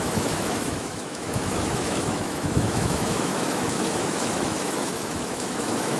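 Heavy downpour on a street, with a steady hiss of rain striking the ground and standing water.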